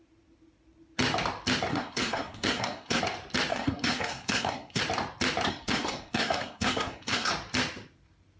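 3D-printed HPA Nerf bullpup blaster with a Super Core, firing fifteen ACC foam darts semi-automatically, about two shots a second. The shots start about a second in and stop near the end.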